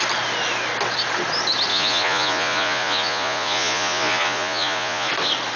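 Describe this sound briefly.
Scattered knocks and taps as two cats scuffle on a carpeted cat tree.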